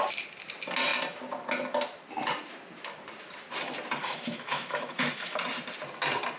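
Light metallic clinks and scrapes as bolts are handled and threaded by hand into the oil pan of an LS1 V8. The clicks come irregularly, the sharpest about half a second in.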